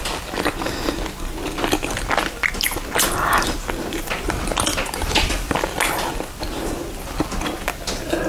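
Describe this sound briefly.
Close-miked chewing and biting of mooncakes, with many sharp mouth clicks at irregular intervals.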